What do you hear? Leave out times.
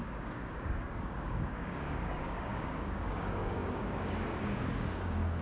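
Street traffic.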